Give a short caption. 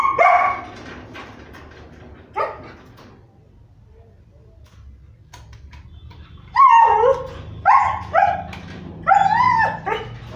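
German Shepherd barking, whining and yipping in short bursts while begging for food.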